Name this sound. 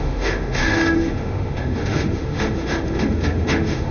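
hand tool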